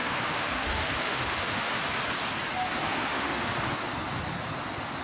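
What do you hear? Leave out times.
Steady rush of river water tumbling over small cascades and rapids.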